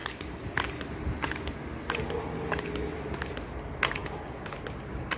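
High-heeled stiletto mules clicking on block paving as a woman walks, about two sharp heel strikes a second, over a low background rumble.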